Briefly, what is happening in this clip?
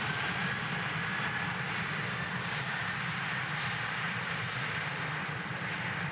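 Boeing 737-800's CFM56-7B jet engines running steadily.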